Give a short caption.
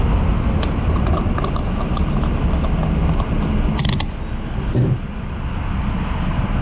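Steady road-traffic noise at a gas station.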